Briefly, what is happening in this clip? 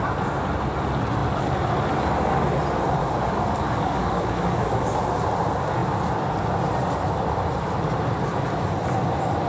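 Steady city street noise, mostly road traffic going by.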